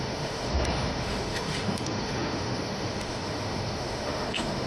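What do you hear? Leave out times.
Steady background hiss with a faint high whine, broken by a few small clicks.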